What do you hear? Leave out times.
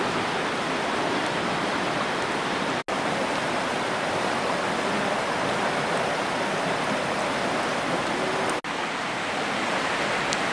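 A steady rush of flowing water, broken by a few abrupt cuts.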